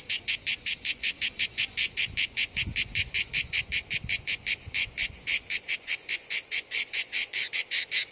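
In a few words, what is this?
cicada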